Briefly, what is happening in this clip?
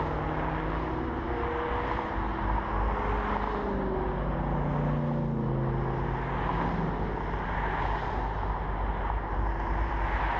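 Convertible driving top-down at highway speed.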